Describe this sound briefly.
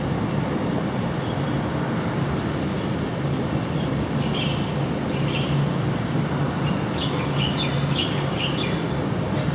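Distant twin-engine jet airliner climbing out: a steady, low engine rumble.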